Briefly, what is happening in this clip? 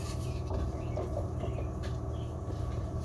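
Wooden spoon stirring stiff pizza dough in a mixing bowl.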